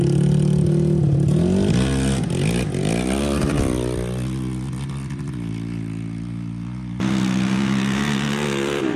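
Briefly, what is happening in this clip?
Sport ATV engines at full throttle, accelerating hard from a drag-race launch, the pitch climbing and dropping back again and again as they go through the gears. The sound jumps abruptly a few times between separate runs.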